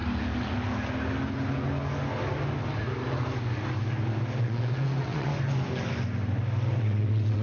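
Several race trucks' diesel engines running hard as the pack powers through a bend. The drone is loud and steady and grows louder about three quarters of the way through as a truck passes close.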